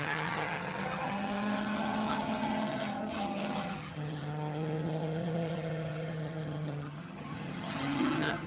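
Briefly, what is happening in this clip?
Drift cars' engines revving up and down again and again as they slide through the corners, with the hiss and squeal of tyres spinning sideways.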